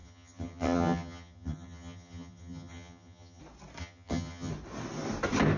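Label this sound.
cardboard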